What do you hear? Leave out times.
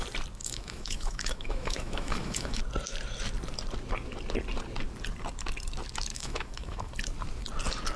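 Close-miked eating of crayfish: shells crackling and cracking as they are pulled apart and peeled by hand, mixed with biting and chewing, in a dense run of irregular crunches and clicks.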